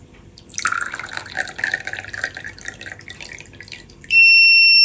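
Water poured from a glass jug into a small drinking glass, splashing for a couple of seconds. About a second before the end, a small 3–5 V buzzer in a one-transistor water-level alarm starts a loud, steady high-pitched tone: the water has reached the wire probes and tripped the alarm.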